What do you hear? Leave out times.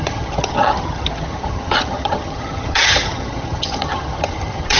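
Plastic casing of an Asus Eee PC Seashell keyboard being forced apart: a string of sharp plastic clicks and snaps at irregular intervals, several of them loud, as the clips and melted retaining posts give way.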